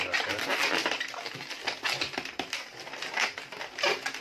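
Long latex modelling balloons squeaking and rubbing against each other as they are twisted and bent by hand, a continuous crackling squeak.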